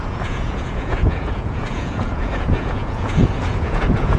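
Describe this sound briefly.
Steady low rumble of wind on the microphone of a handheld action camera carried on a run, with scattered soft thumps from footfalls and handling.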